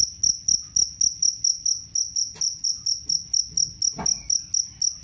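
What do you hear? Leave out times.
Male two-spotted field cricket (jangkrik kalung) calling.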